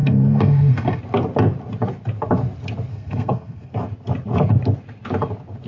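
Irregular hard plastic clicks, taps and rattles as an LED headlight bulb and its wiring are twisted and pushed against the headlight housing's socket, trying to line the bulb up so it locks in.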